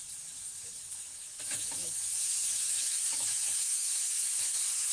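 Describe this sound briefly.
Chopped vegetables sizzling gently in a hot metal pan, with a few light clicks.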